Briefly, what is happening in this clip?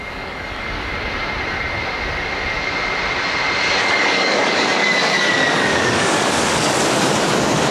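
Boeing 757 freighter's twin turbofan engines at takeoff thrust as it lifts off and climbs out.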